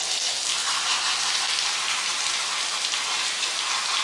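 Garden hose spraying water onto a dog's coat and the pavement: a steady hiss like rain, a little stronger about a second in.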